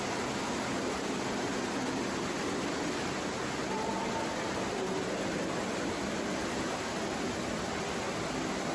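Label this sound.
flowing water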